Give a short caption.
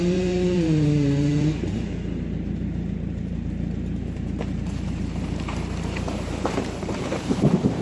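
Chainsaw running hard in a cut, its pitch wavering as it loads and unloads.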